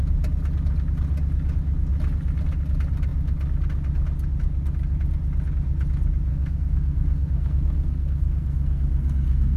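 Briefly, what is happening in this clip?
Pickup truck's exhaust, straight-through mufflers with two X-pipes, droning steadily at low rpm while cruising, heard from inside the cab.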